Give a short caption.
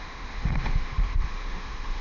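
River water rushing over rocky rapids, heard from a camera held at the water's surface.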